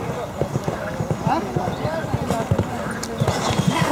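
A horse cantering on a sand arena surface, its hoofbeats growing louder in the second half as it comes close, with people's voices talking throughout.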